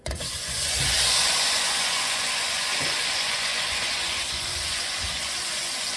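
Apple slices dropped into hot butter-and-sugar caramel in a stainless steel pot, starting to sizzle suddenly a little under half a second in, then a steady loud sizzle as they are stirred with a silicone spatula.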